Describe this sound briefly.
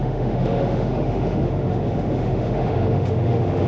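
A semi truck's diesel engine running with a steady low hum, heard from inside the cab.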